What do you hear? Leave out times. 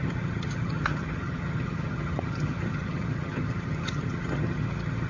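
Pet rat with a pituitary tumor, being hand-fed, eating soft mashed food from a small bowl: faint wet chewing and licking over a steady low hum.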